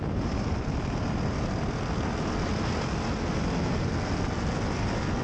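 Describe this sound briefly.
Pure stock race car engine running hard at racing speed, its pitch rising and falling through the turns, along with other race cars in the pack. Heavy wind rushes over the microphone.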